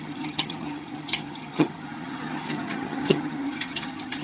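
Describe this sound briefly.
Small screws being taken out of the back of a VooPoo Drag box mod with a precision screwdriver: scattered light metallic clicks and taps.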